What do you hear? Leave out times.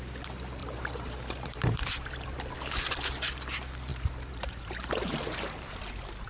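Sit-on-top kayak being paddled one-handed: the paddle dips and splashes in the water.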